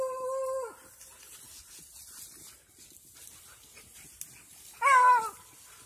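A hound baying on a trail: one long, level bawl of about a second at the start, then a shorter call about four and a half seconds in that drops in pitch.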